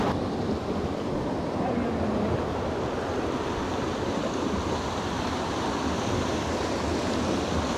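Small stream's water rushing, a steady, even noise throughout.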